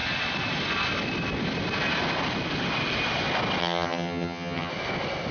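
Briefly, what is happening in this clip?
Airbus A319's twin CFM56 turbofan engines at take-off power as the jet rolls down the runway. A low rumble carries a steady high whine that falls slightly in pitch.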